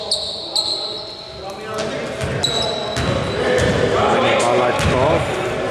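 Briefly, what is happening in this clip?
A basketball being dribbled on a hardwood gym court during play, with voices over it and the hall's echo.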